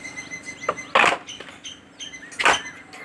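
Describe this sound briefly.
Wild birds chirping and trilling in short repeated phrases over a steady low hum.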